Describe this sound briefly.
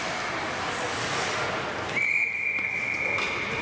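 Referee's whistle in an ice rink.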